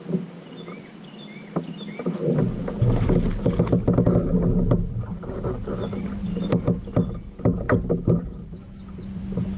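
Fishing kayak in use: from about two and a half seconds in, a steady low hum sets in, with a run of sharp clicks and knocks from the hull and fishing gear as a cast is made.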